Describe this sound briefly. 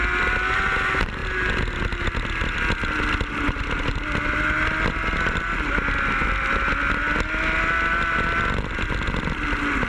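2005 Yamaha YZF-R1's inline-four engine running under way, with wind rush.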